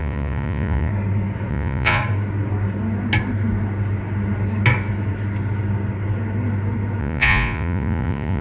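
A metal utensil stirring beef stew in a pot after the red wine has gone in, knocking against the pot four times with short ringing clinks, over a steady low hum.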